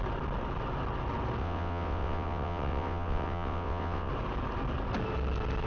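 Steady road and engine noise inside a car driving on a highway. Near the end comes a short pitched sound that rises and falls, then another that begins rising.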